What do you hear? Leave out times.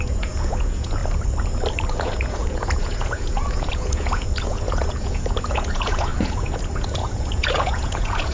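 Water splashing as pangasius catfish rise to take floating feed pellets at the surface of a cement fish tank: scattered irregular splashes.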